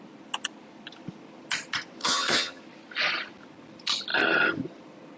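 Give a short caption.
Computer keyboard keystrokes and clicks while a user works in CAD software: a few faint isolated taps.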